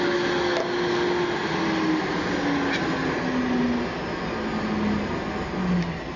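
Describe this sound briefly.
A table-mounted router's motor runs at high speed while a rabbet is cut in a half-inch board.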